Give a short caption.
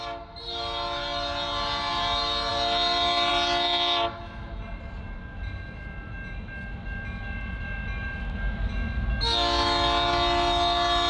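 Air horn of a GTW GP38-2 diesel locomotive sounding for a grade crossing.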